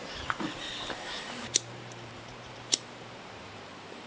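Two short, sharp clicks about a second apart, over a faint low hum.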